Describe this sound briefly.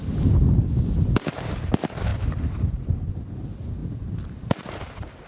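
Three Chiarappa Mini Thunder P1 firecrackers going off one after another. Their preburning fuses hiss and spark.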